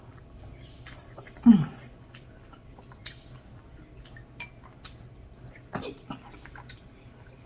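Close-up mouth sounds of eating: soft wet chewing clicks and smacks as snow crab meat dipped in a cream sauce is eaten, with a short falling "mmm" hum about one and a half seconds in.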